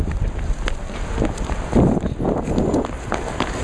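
Footsteps with heavy rumbling handling noise from a jostled handheld camera's microphone.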